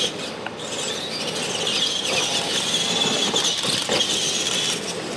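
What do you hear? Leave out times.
Electric radio-controlled monster trucks racing on dirt: a wavering high whine of their motors and gears, rising and falling with the throttle, broken by several short knocks as they hit bumps and land off ramps.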